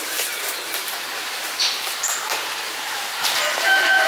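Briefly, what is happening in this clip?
Rabbit biting and chewing cannabis stems and leaves, with irregular short crunches, clicks and leaf rustles.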